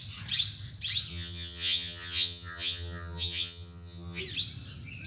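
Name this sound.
birds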